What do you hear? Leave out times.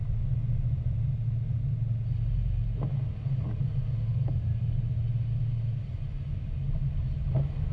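Car driving on a wet road, heard from inside the cabin: a steady low rumble of engine and tyre noise, with occasional light ticks.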